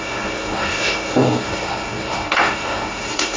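Icing sugar tipped from a glass into a mixing bowl: a soft pour at first, then a dull knock about a second in, a sharper clink about a second later, and two light ticks near the end as the glass knocks against the bowl.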